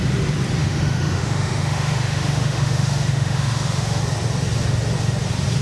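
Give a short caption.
A steady low rumble at an even level throughout, with a faint hiss above it and no clear pitch.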